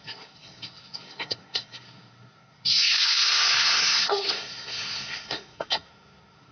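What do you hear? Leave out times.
Chopped garlic sizzling in hot oil in a metal wok, with a metal spatula scraping and clicking against the pan as it is stirred.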